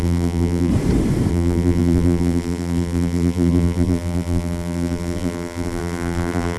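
Steady low rumble of wind buffeting the microphone of a camera on a moving road bike, mixed with road noise from the ride.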